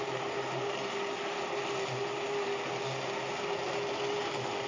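Large commercial immersion blender running at a steady speed in a pot of lobster bisque, puréeing the soup. Its motor gives an unbroken whine.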